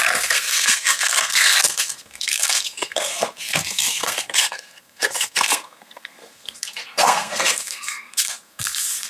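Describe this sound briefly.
Trading-card pack wrappers being torn open and crumpled by hand: irregular crinkling broken by sharp rips, with a few quieter pauses between packs.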